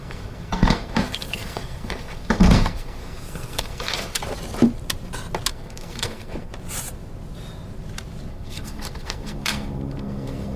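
Things being handled on a cluttered desk: scattered clicks, knocks and rustles, with one louder thump about two and a half seconds in. A low steady tone comes in near the end.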